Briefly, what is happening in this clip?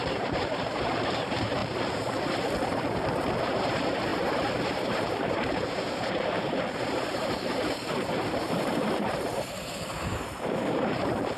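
Wind buffeting the microphone: a loud, uneven rushing noise that keeps rising and falling.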